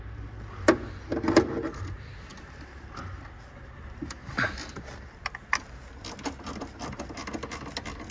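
Hand tools knocking and clicking while the rear strut top mount bolts are loosened. There are a few sharper knocks in the first two seconds and a run of quick light clicks near the end.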